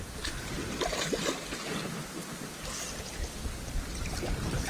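Wind rumbling on the microphone over faint water noise, with a few light clicks in the first second and a half.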